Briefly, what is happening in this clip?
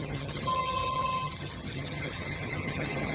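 Cyclone-driven surf breaking against a rocky seawall, a steady rush of waves with wind on the microphone.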